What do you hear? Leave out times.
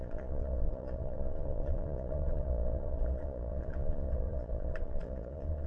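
Underwater sound picked up by a submerged camera.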